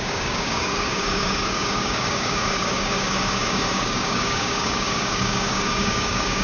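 CNC milling machine with its spindle running and the end mill cutting an aluminium block: a steady machine noise and hum, with a steady whine that comes in about half a second in.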